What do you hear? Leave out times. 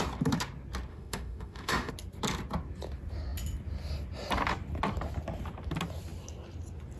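Plastic LEGO minifigures and bricks clicking and tapping on a LEGO baseplate as they are moved and set down, in irregular light knocks.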